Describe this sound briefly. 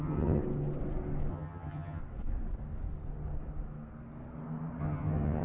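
Avro Lancaster's four Rolls-Royce Merlin V12 piston engines and propellers running in a steady drone as the bomber flies overhead.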